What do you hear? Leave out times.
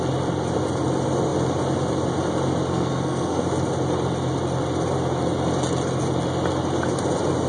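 Single-engine light aircraft's propeller engine running steadily, heard from inside the cabin.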